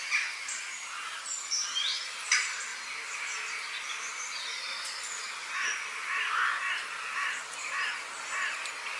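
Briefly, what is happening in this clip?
Birds chirping and calling in many short notes that glide up and down, over a steady outdoor hiss: a nature ambience with no voices.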